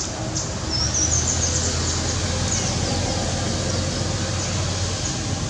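Low rumble of a motor vehicle's engine running, setting in about a second in, with high chirping over it.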